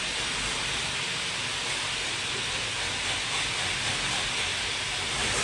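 Steady hiss over a low rumble, with no distinct knock or clatter.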